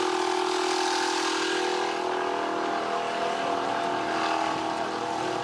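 A steady mechanical drone with a constant hum, of the engine kind.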